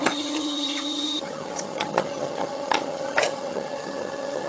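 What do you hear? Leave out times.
Workbench handling sounds as wooden cabinet-door frame pieces are laid out, squared with a metal ruler and glued.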